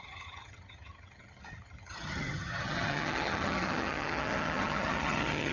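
Light truck's diesel engine revving up sharply about one and a half seconds in and held at high revs, laboring as the truck pushes through deep mud.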